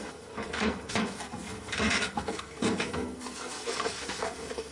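Handling sounds from an Epson TM-T82II receipt printer's plastic case: a few separate sharp knocks and clicks, the clearest about a second apart, as the power lead is plugged in underneath and the printer is moved on the cabinet top.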